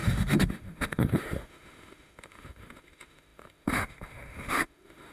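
Muffled knocks and scraping rustles against a covered camera, typical of handling noise. They come in loud bursts through the first second and a half, then again after a sharp knock about four seconds in.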